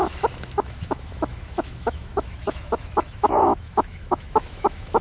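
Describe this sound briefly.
Hen clucking.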